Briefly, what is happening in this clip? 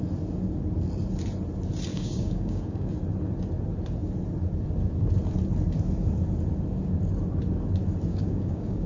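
Steady low rumble of a car driving along a road, engine and tyre noise running evenly throughout.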